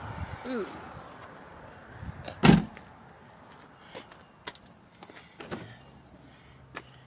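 A vehicle door shut with a single loud thump about two and a half seconds in, followed by a few faint clicks.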